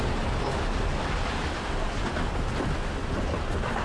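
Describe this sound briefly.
Four-wheel-drive vehicle driving over a rough, wet tunnel floor: steady engine and tyre rumble with a stream of small rattles and crunches, echoing inside the tunnel.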